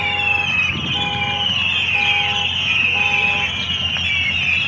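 Car horn sounding in a regular on-off pattern as a car alarm, about one half-second honk per second, four honks, then stopping. A loud, steady, high-pitched din continues underneath.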